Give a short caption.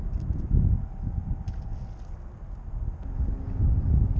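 Wind buffeting the microphone.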